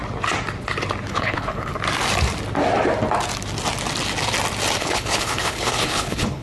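A few clicks and scrapes as a small knife box is opened, then a clear plastic bag crinkling steadily for several seconds as a folding knife is worked out of it.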